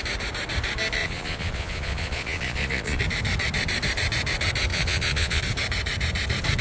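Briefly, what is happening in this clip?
Spirit box scanning through radio stations: a steady static hiss chopped into rapid, even pulses as it sweeps.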